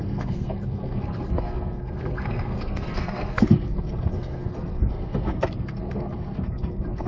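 A boat motor hums steadily at a few fixed pitches, with wind on the microphone. Scattered knocks and clicks come from the rod, reel and line being handled, with one louder knock about three and a half seconds in.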